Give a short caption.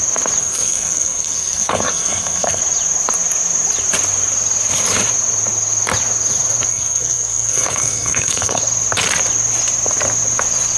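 Steady high-pitched insect trilling throughout, with scattered sharp clicks and knocks at irregular intervals.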